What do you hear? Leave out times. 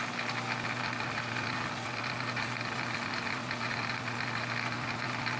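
Metal lathe running steadily with a steady hum while a single-point tool cuts a square thread under power feed.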